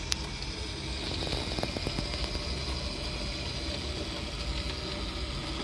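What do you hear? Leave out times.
HO-scale brass PFM three-truck Climax model locomotive running along the track, a steady motor-and-gear hum with a faint high whine, and wheels clicking over the rails.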